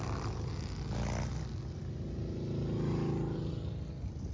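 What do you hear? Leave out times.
A procession of cruiser and touring motorcycles riding past one after another at low speed. The engine sound rises and falls as each bike goes by, with several pass-bys over the stretch.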